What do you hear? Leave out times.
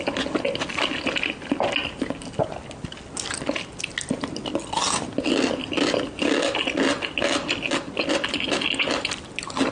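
A person slurping and chewing Korean spicy ramyeon noodles, a run of irregular wet mouth clicks and slurps.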